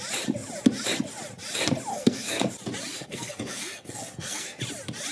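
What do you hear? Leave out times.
High-volume hand pump inflating an inflatable kayak's air chamber through its one-way valve: a quick, even rhythm of air rushes with each stroke.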